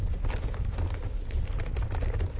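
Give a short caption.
Heavy wind buffeting on the microphone, with the irregular clatter and crunch of an e-bike's tyres rolling over loose stones and scree.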